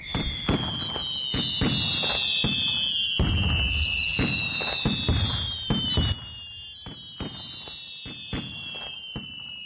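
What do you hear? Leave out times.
Fireworks going off in rapid succession: dense bangs and crackling.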